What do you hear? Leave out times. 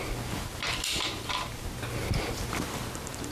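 Torque wrench ratcheting in sharp, irregular metallic clicks as bearing cap bolts are tightened to 40–45 ft-lb.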